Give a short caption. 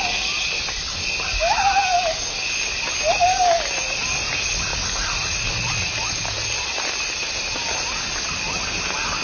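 Forest ambience.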